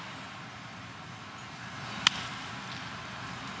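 A wooden bat cracks once, sharply, against a pitched baseball about two seconds in, sending it on the ground. Under it runs a steady hum of ballpark ambience.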